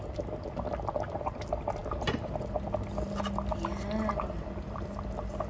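Pot of beef stew simmering, with many small bubbling pops, while a plastic spoon and a wooden spatula stir peanut butter through the thick sauce.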